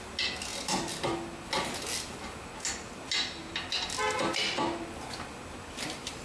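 Irregular metallic clicks and clinks of a socket wrench being fitted to and worked on brake caliper bolts, a few of them ringing briefly.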